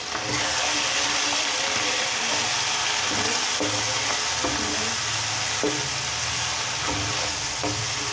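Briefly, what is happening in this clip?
Goat mutton pieces and onions sizzling in oil with ginger-garlic paste and spices in a non-stick wok, stirred with a wooden spoon, with a few sharp clicks of the spoon against the pan.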